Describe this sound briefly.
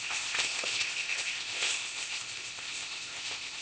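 Food sizzling in a hot pan: a steady crackling hiss with a few louder spits now and then.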